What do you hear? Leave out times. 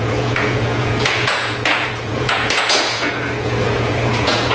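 Air hockey puck clacking off plastic mallets and banging against the rails of a Tornado air hockey table in quick, irregular strikes, some in rapid clusters. Under it runs the steady hum of the table's air blower.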